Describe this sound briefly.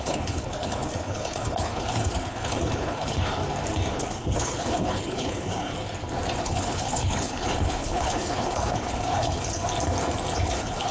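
Hand-cranked plastic meat grinder turning steadily.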